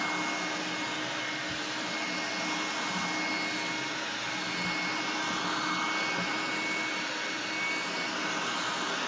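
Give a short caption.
Altus AL 767 7.2-volt cordless handheld vacuum cleaner running steadily, a constant whine over rushing air.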